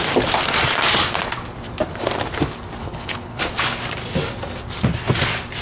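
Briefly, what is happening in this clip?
Cardboard shipping box and foam packing being handled and pulled away from a bike: irregular rustling and scraping with occasional sharp knocks and thumps.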